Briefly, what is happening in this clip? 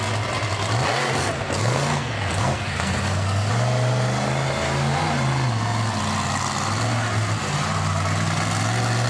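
Monster truck engine revving hard under racing throttle, its pitch climbing and falling again and again.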